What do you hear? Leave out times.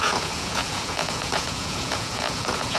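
A white Edding 750 paint marker scratching and tapping on latex balloons as the eyes are coloured in, mixed with rubbing of the balloon figure as it is handled.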